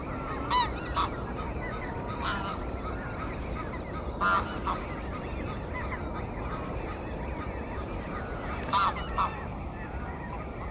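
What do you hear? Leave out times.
Flock of greylag geese honking, calling off and on throughout.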